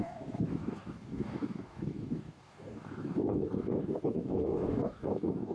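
Wind buffeting the microphone, a gusty low rumble that dies down briefly a little before the middle and swells again in the second half.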